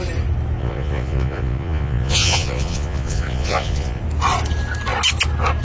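A dog whines briefly at the start, then short scuffling noises and two sharp clicks close together about five seconds in, over a steady low hum.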